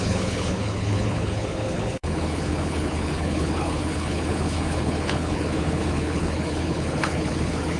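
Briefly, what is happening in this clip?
Hydraulic leather cutting press (clicker press) running.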